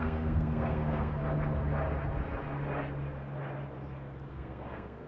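Lockheed L-188 Electra air tanker's four turboprop engines droning as it flies low past. The propeller tone drops in pitch about two and a half seconds in as the plane passes, then fades.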